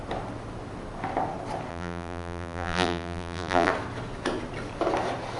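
Cardboard product box being handled and its flap opened: a string of short scrapes and rustles, the loudest a little past the middle.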